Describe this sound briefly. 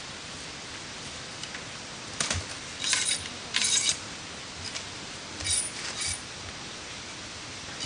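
An irregular series of sharp clinks and taps from small hard objects being handled, a few with a short high ringing, over a steady hiss.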